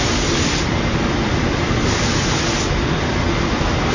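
Automatic pneumatic spray guns on a cookware inner-coating line spray coating into the passing pots. They hiss in bursts of about a second, three times, roughly every two seconds, over the steady low rumble of the line's machinery.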